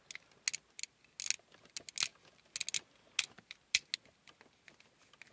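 A tiny screw being turned into a plastic model airplane kit with a small precision screwdriver: a run of irregular sharp clicks that stops about four seconds in.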